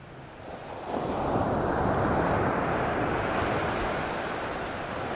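Ocean surf breaking on a beach, the wash of the waves swelling about a second in and staying strong.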